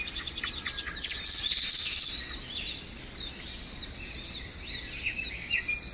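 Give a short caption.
Several songbirds singing and chirping.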